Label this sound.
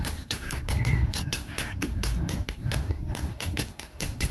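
side cutters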